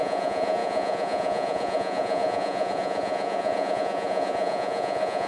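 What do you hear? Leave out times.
A Class 66 locomotive's EMD 710 two-stroke V12 diesel engine running steadily, heard from inside the engine room, with an even, unchanging drone.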